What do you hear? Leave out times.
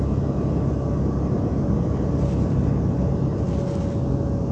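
Steady drone of a semi-truck cruising at highway speed, heard from inside the cab: engine and tyre rumble with a faint steady whine.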